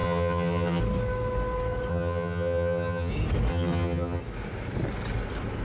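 A vehicle horn sounds one steady, held note for about three seconds and then stops. Under it, the low running rumble of a Tata bus or truck's engine is heard from inside the cab as it drives along.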